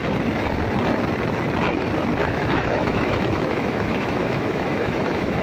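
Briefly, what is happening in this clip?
Wind rushing over the microphone of a motorcycle riding at road speed, with engine and road noise underneath.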